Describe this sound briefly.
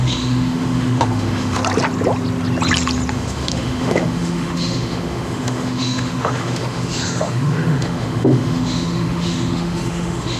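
Small birds chirping in short, scattered calls over a steady low hum.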